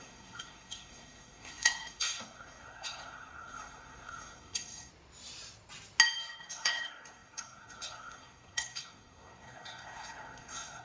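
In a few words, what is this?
chicken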